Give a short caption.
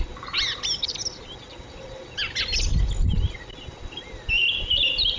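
Small songbirds chirping and singing faintly in a pine forest, in short calls and trills that come and go, with a few low thumps.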